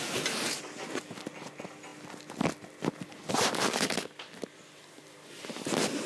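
Handling noise: rustles and a few sharp knocks as the phone is moved about and brushed against.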